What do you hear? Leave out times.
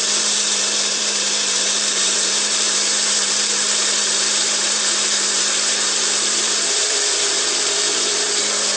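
CNC vertical milling machine running, its small end mill cutting the profile of a metal locomotive drive crank.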